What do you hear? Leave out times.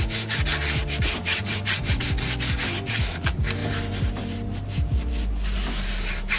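Hand rubbing briskly over the back of a sheet of paper laid on an inked lino block, burnishing the print by hand.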